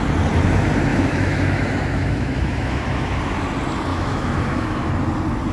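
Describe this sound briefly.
A car driving past.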